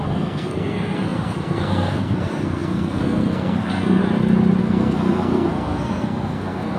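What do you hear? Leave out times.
Steady road traffic noise.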